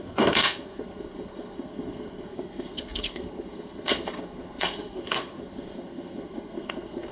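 A small bone-shaped dog chew clattering and knocking on a wooden floor as a Shiba Inu puppy noses and paws it. There is a loud rattling clatter about half a second in, then a few lighter single clicks and knocks.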